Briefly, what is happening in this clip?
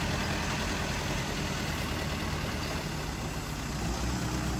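Diesel engines of a Cat E120B tracked excavator and a small dump truck running steadily as the excavator loads the truck.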